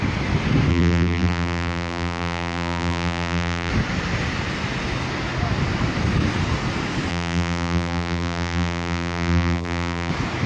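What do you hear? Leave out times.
Steady outdoor noise of wind across the microphone and surf breaking on the beach.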